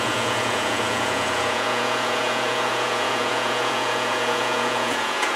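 An old Oliver woodworking lathe running steadily while turning metal round stock down to diameter: an even whir with a low hum that drops out about five seconds in.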